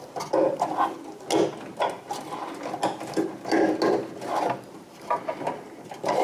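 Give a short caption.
Power-supply cable connectors being pushed into their sockets on a server motherboard: irregular plastic clicks and knocks with the rustle of the wiring being handled.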